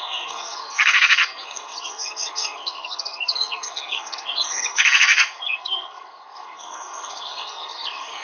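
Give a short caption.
Many birds chirping and trilling.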